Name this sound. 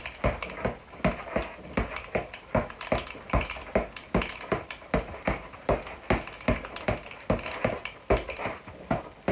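punching ball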